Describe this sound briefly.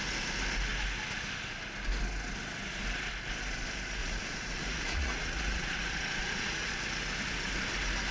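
Go-kart engine running steadily on track, its pitch rising and falling with the throttle, under heavy wind rumble on the microphone, with a few short knocks.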